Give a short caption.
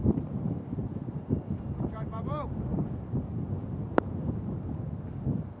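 Wind buffeting the microphone.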